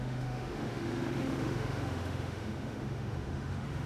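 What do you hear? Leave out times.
Street traffic.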